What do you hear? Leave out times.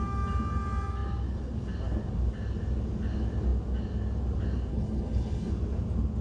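Stadler GTW diesel light rail train running along the track, heard from inside the car as a steady low rumble.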